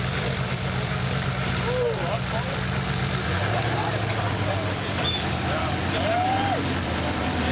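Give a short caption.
Ultra4 off-road race car's engine running at idle.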